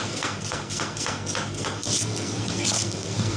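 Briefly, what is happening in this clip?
Kitchen work sounds.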